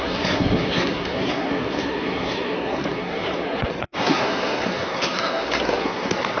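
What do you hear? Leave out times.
Footsteps walking on a forest path of pine needles and soil, with wind noise on the microphone.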